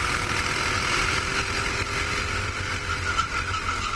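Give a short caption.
Onboard sound of a racing kart's single-cylinder four-stroke clone engine running hard, its pitch rising and falling as the kart brakes and accelerates through the corners.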